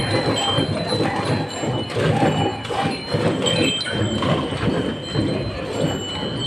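Hand milking into a steel pail: fast, rhythmic jets of milk squirting from a cow's teats and splashing into the milk already in the bucket, with a light metallic ring from the pail.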